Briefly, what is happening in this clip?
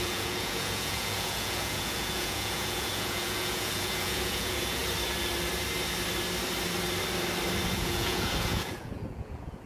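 iRobot Roomba i7 robot vacuum cleaning.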